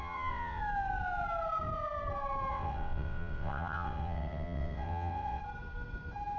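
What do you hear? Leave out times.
Emergency vehicle sirens of an ambulance escort. A high-low two-tone siren alternates steadily.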